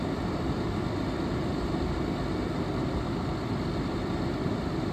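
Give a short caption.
2004 GMC T7500 dump truck's engine running steadily while its hydraulic hoist raises and lowers the dump bed.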